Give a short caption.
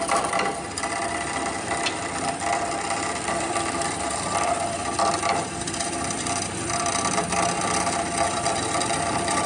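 Kalamazoo H9AD horizontal metal-cutting band saw running with its blade feeding down slowly.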